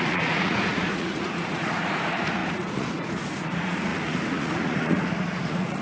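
Steady loud roar of tornado wind, heard through a phone microphone that is muffled against clothing.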